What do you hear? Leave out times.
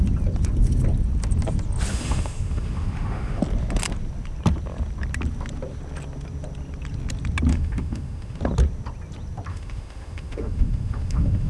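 Wind and water noise around a small fishing boat.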